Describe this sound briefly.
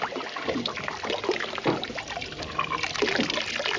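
Small waves lapping and splashing against the side of a drifting fishing boat's hull: an irregular run of small slaps and gurgles.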